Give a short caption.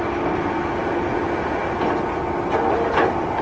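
Hydraulic log loader working.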